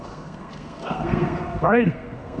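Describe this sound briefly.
Occasional sharp knocks of a cricket ball struck with a bat and hitting the floor and nets.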